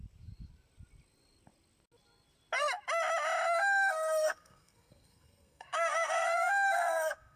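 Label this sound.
rooster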